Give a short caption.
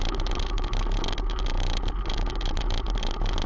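Loud, steady rumble and rattle picked up by a handlebar-mounted camera while riding up a gravel track, with wind on the microphone and a scatter of small clicks and knocks from the stones.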